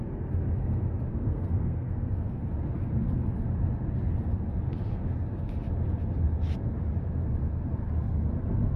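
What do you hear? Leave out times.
Steady low rumble of road and engine noise heard inside a moving car's cabin at cruising speed.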